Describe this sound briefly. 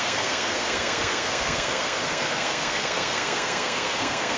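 Steady rush of river water running over rocks and small cascades.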